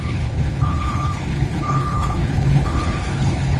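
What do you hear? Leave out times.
Tow truck backing up.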